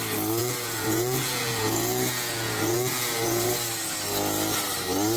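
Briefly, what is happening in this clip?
Petrol brush cutter with a string trimmer head cutting dense brush.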